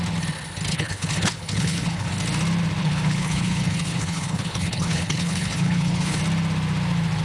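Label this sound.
car engine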